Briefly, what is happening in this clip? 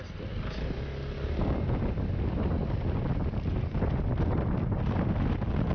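Honda PCX 125 scooter's single-cylinder engine running under way, mixed with heavy wind rush and buffeting on the microphone.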